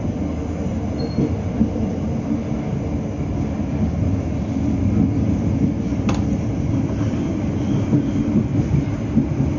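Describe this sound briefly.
Passenger train coach running along the track, heard at the vestibule door: a steady rumble of wheels on rails with a few sharp clicks over rail joints.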